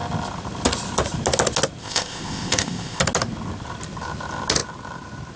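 Key presses on a Toshiba laptop keyboard: a dozen or so sharp clicks in irregular bunches, typing in a login ID and password.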